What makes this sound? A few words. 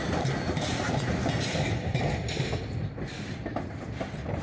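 steam train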